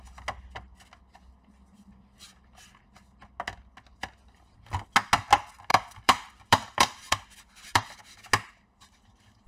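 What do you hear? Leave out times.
Plastic bottom cover of an Acer Aspire 3 laptop being pressed back onto the chassis, its clips snapping into place. A few scattered clicks come first.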